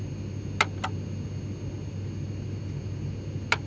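Airbus A320 APU master switch and APU start pushbutton being pressed on the overhead panel: two pairs of sharp clicks about three seconds apart. Under them runs a steady low flight-deck rumble.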